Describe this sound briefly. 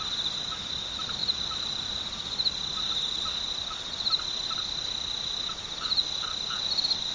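Evening chorus of insects singing in grass and fields.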